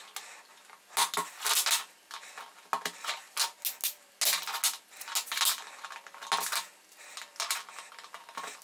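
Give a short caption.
White plastic pipe clips clicking and clacking against each other and the bench as they are handled and snapped together into rows, in irregular clusters of sharp clicks with short pauses between.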